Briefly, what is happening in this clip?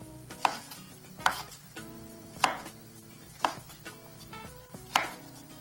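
A large kitchen knife chopping mushrooms on a wooden cutting board.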